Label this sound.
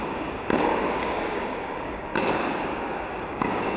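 tennis ball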